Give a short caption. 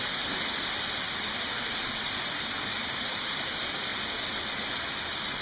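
Waterfall in a narrow canyon: a steady, even rush of falling water.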